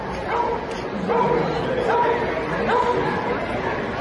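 Dog barking about four times, roughly a second apart, while running an agility course, over the chatter of a crowd in a large hall.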